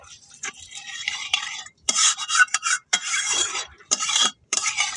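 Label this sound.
spatula in wok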